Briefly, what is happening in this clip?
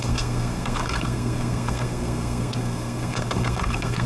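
Typing on a computer keyboard, the keys clicking in short, irregular runs over a steady low hum.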